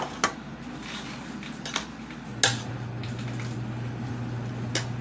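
Dishes and food being handled while eating by hand: several sharp clicks and knocks, the loudest at the very start, over a steady low hum.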